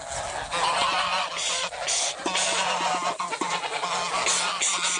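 A flock of grey domestic geese honking and cackling together, many calls overlapping in a continuous clamour, cutting off sharply near the end. It is the flock's agitated, defensive calling as a person walks in among them.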